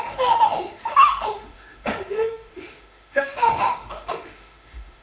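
Laughter in about four short bursts, one after another.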